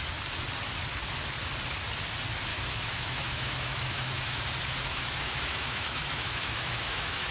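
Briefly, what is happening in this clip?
Heavy thunderstorm rain falling steadily on the street and surroundings: a constant hiss of rain, with a steady low rumble underneath.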